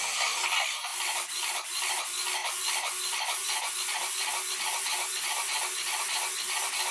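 Servo motors of two Robosen K1 humanoid robots whirring and grinding as the robots throw repeated punches, a steady whine pulsing in an even rhythm of about four beats a second.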